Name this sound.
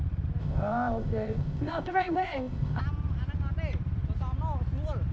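motorbike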